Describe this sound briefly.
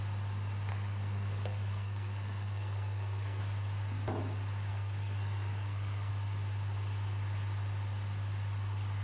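Marine aquarium equipment humming steadily, a constant low electric hum.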